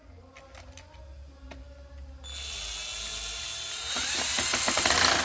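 Power drill with a screwdriver bit driving a screw into a Bluetooth speaker's plastic casing. About halfway through, a loud whir starts, grows louder for about three seconds, then cuts off suddenly.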